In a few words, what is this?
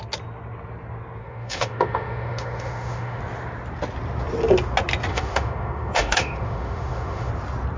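rifle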